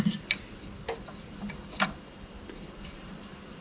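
A few faint, short clicks in the first two seconds, then quiet: small handling sounds of balance-lead wires, a plastic connector and a small screwdriver being worked at a push-in terminal block.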